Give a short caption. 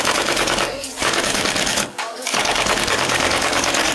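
ARP9 gel blaster with blowback firing on full auto.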